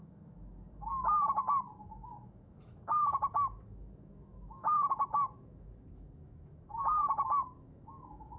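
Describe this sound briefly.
Zebra dove (perkutut) cooing.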